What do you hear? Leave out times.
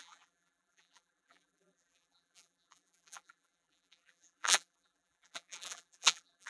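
Paper banknotes being taken out of a plastic cash envelope and straightened by hand: scattered soft rustles and ticks.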